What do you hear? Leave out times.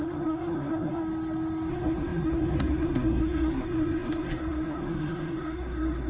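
Techno HD CNC router's Z-axis drive whining steadily as it lowers the bit slowly toward the tool touch-off plate during automatic tool calibration.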